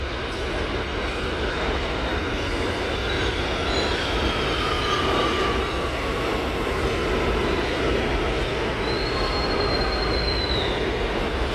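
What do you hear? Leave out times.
Kawasaki-built R211T New York City subway train pulling into an underground station: a steady rumble of steel wheels on rail that grows as it comes in.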